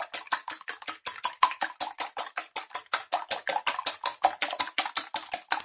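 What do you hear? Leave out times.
Wire whisk beating eggs in a glass bowl.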